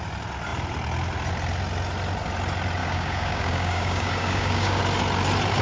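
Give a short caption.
Diesel tractor engines of a Sonalika DI 42 RX and a Mahindra Yuvo 475 DI running steadily as they pull loaded trolleys.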